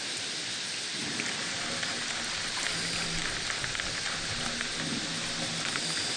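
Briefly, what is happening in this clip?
Insects chirring without a break: a steady, high-pitched buzz with a fast even pulse.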